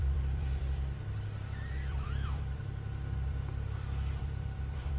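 Ford Bronco Sport's three-cylinder engine idling steadily while the steering is turned back and forth at a standstill, with a few short high squeaks that rise and fall over the hum.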